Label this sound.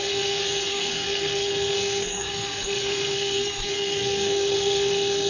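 CNC router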